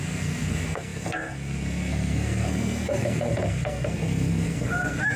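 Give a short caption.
Pork pieces sizzling in a large aluminium wok as a wooden spatula stirs them, with short scrapes and taps against the pan over a low steady hum.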